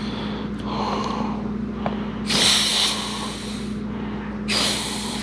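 Compressed air hissing into a Wilwood brake caliper to force its stuck pistons out: one burst about two and a half seconds in lasting over a second, and a second starting about four and a half seconds in that keeps going.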